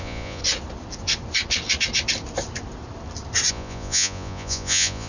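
Fine-grit sandpaper rubbed in short, gentle strokes along the edge of a small plastic model part, a faint dry scratching with each stroke, some strokes coming in quick runs. It is smoothing off the scratches left by the coarser 400 grit.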